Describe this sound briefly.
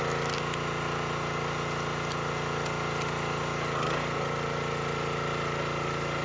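Small gasoline engine of a hydraulic log splitter running steadily, with a few short knocks and a brief shift in its sound as the ram works through a round.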